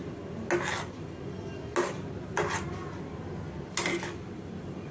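A steel spoon knocking against the side of a steel pan while stirring instant noodles: four sharp clinks with a short metallic ring, over a steady low hum.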